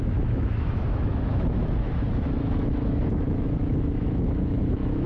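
Dirt bike engine running at a steady speed, buried under heavy wind buffeting on the microphone while riding.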